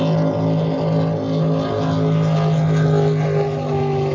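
Engines of two jet drag boats racing across the river at speed, a loud steady drone.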